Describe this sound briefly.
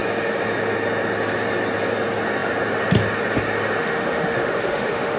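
Bissell CleanView upright vacuum running through its hose, which has a plastic cup as a nozzle: a steady motor hum with a high whine.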